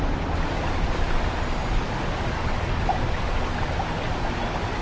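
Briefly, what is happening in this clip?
Shallow creek flowing over a riffle of rocks: a steady rush of water.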